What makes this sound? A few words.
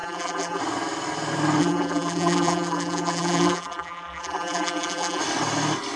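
wood lathe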